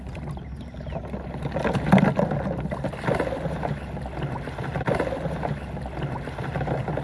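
Water sloshing and swishing in an uneven rhythm as a person wades through shallow flooded timber in waders, towing a string of floating duck decoys.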